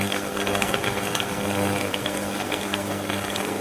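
Rivarossi HO-scale "Blue Goose" 4-6-4 Hudson model locomotive running along the track: a steady electric motor hum with a fast rattle of wheels and gears on the rails.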